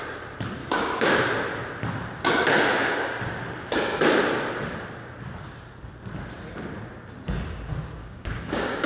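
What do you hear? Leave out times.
Squash rally.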